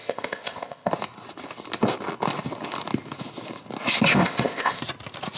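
Rustling and crinkling of cardboard and plastic wrappers as a trading-card hobby box is opened and its foil packs are taken out, with small clicks throughout and a louder rustle about four seconds in.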